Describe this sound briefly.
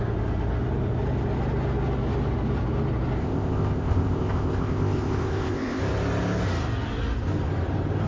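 Dirt late model race car's V8 engine heard from inside the cockpit.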